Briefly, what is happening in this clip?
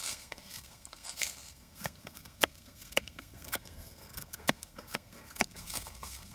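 Knife blade scraping and shaving wood from the limbs of a green hazel self-bow to tiller it.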